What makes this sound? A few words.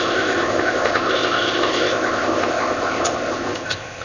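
metal lathe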